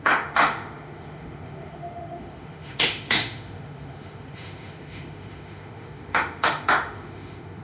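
Sharp hand claps in three quick groups: two, then two, then three.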